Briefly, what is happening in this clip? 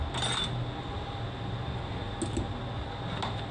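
Metal parts of a 6T70E automatic transmission clinking now and then as they are handled and lifted out of the case, about a dozen separate clinks, over a steady low hum.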